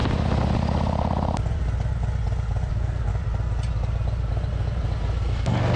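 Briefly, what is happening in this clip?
Motorcycle engine running steadily at road speed, with road and wind noise. Its low note jumps to a different pitch abruptly several times.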